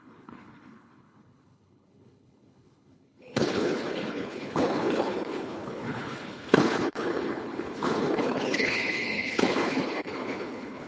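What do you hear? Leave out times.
Tennis rally on an indoor hard court.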